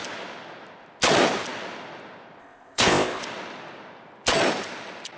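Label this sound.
revolver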